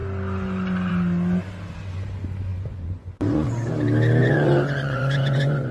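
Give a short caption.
Nissan 240SX drift car engine revving hard, its pitch rising and falling again and again as the tyres squeal through a drift.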